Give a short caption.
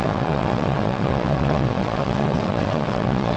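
Steady wind rumble on the microphone and tyre and road noise from a bicycle rolling along.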